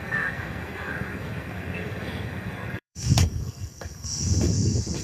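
Outdoor ambience with a steady low rumble and a few short bird chirps. Then, after an abrupt cut, insects keep up a steady high-pitched drone over several low thumps and clicks, the loudest thump just after the cut.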